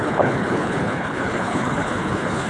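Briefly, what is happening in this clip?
Steady outdoor wind noise on the microphone mixed with small waves washing against a rock breakwater.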